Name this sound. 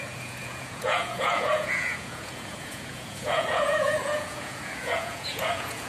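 animal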